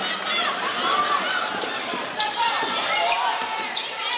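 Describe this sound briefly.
Basketball game court sound: a ball bouncing on the hardwood floor, sneakers squeaking as players run and cut, and voices calling out around the court.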